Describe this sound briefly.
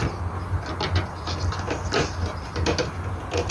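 Irregular light clicks and taps of plastic model-building wall panels being handled, slid and set against one another on a paper-covered bench, over a low steady hum.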